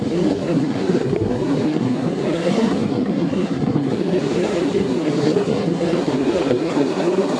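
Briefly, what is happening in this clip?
Rough, storm-driven sea surf breaking onto a pebble beach, a steady rushing wash, with wind buffeting the microphone.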